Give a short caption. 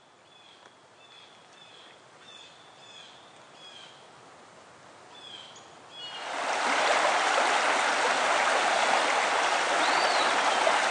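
Songbirds chirping short, repeated notes.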